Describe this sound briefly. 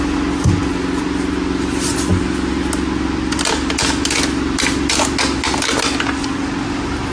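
Clicks and taps of gloved hands handling the plastic Polly Pocket Unicorn Piñata playset.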